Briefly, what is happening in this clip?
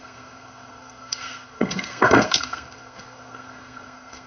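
Small tools and parts handled on a workbench while an old electrolytic capacitor is twisted off a camcorder circuit board.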